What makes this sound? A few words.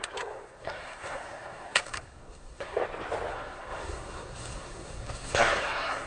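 gunshot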